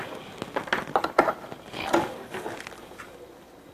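Handling noise from a power cord being handled and plugged in: a scatter of light taps, clicks and rustling over the first two seconds or so, then quieter.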